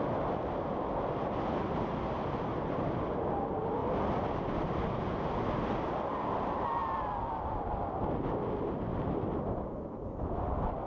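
Airflow buffeting an action camera's microphone in tandem paraglider flight: a loud, steady rush that dips briefly near the end.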